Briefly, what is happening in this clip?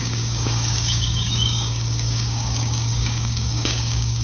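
Pork slices sizzling over hot charcoal on a grill grate, a steady hiss with a few sharp pops.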